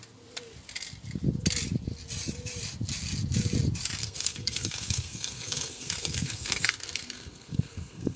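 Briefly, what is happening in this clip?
Aerosol spray paint can hissing in repeated short bursts, the can nearly empty.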